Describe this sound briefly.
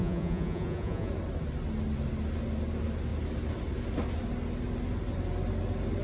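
Scania K230UB city bus under way, heard from inside the cabin: a steady low engine drone with a loud whine from its ZF automatic gearbox, the whine shifting in pitch a few times as the bus pulls away.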